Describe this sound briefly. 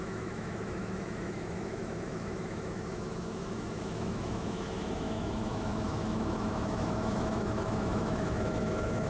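A John Deere T670i walker combine running under load as it harvests wheat.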